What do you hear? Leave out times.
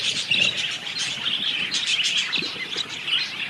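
A flock of monk parakeets calling: a dense, unbroken chatter of many overlapping high-pitched chirps.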